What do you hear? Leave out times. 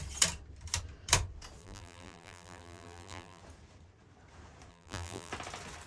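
Irregular close clicks, knocks and rustling from gear being handled.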